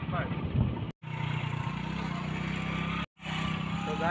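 Motorcycle engine running steadily while riding, with wind noise on the microphone. The sound drops out completely twice, briefly, about a second in and near the end.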